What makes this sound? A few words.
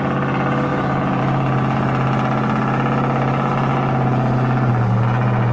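truck engine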